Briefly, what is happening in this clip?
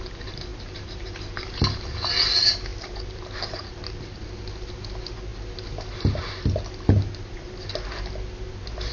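Staffordshire bull terrier eating soft food from a stainless steel bowl: a steady run of quick, wet smacking clicks from its mouth.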